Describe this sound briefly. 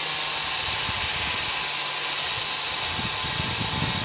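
Electric angle grinder with an abrasive disc running at speed and sanding the steel of a pruner, with a steady motor whine.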